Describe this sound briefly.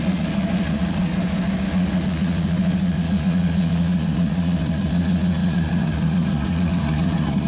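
Performance-built Ford 302 V8 with Hooker headers and dual exhaust idling steadily.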